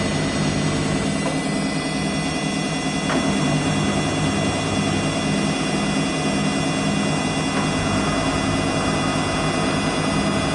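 Samsung front-loading washing machine spinning its drum at speed with a duvet inside: a steady motor whine over a low hum.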